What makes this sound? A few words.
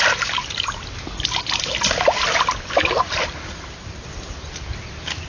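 water splashing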